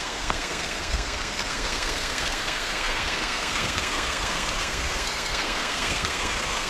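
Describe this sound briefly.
Steady rushing of flowing water from a rocky mountain stream and small waterfall: an even, unbroken hiss with no pauses.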